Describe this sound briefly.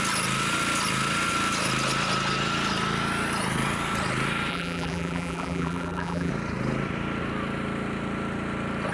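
A lure-coursing machine's small gasoline engine runs steadily, pulling the lure line across the field. A steady high whine wavers now and then over the engine.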